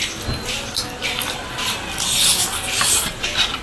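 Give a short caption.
Close-up eating sounds: a man chewing chicken feet adobo, with a metal spoon clicking and scraping on a plate.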